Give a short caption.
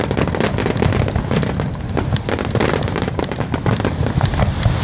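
Aerial firework shells bursting in a rapid, unbroken barrage, deep booms mixed with sharp cracks and crackle.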